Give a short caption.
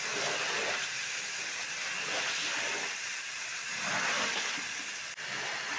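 Pressure washer jet spraying water onto a wet pile rug: a steady hiss that swells and fades as the lance sweeps back and forth.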